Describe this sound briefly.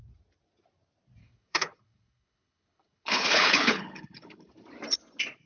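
Metal baking pan and oven rack being handled in an oven.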